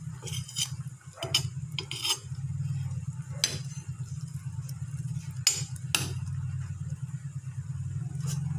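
Metal ladle stirring a pot of boiling vegetable soup, clinking and scraping against the stainless steel pot several times, over a steady low hum.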